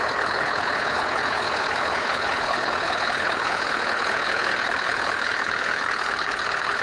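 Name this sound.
truck engine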